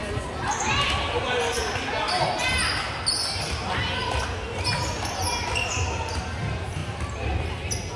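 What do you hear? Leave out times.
Basketball dribbled on a hardwood gym floor during play, with spectators talking close to the microphone, echoing in a large gymnasium.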